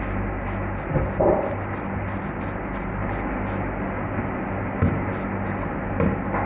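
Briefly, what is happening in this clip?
A handful of sharp knocks of a spoon and plastic blender jar against a stainless steel pot as banana batter is scraped in and stirred, over a steady low hum.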